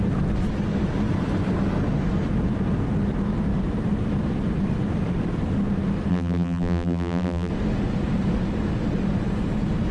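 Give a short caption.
Steady engine and tyre noise of a car driving on an asphalt road, heard from inside the cabin, with a constant low hum.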